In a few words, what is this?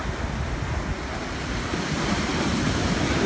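ocean waves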